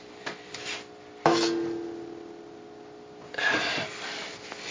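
Handling noises on a sheet-metal fluorescent light fixture. About a second in, a knock leaves the metal housing ringing briefly, and near the end there is a short rubbing scrape against it.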